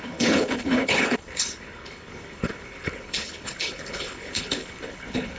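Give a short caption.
Hard plastic seat and backrest parts of a folding gymnasium chair knocking and clattering against its metal frame as they are fitted together.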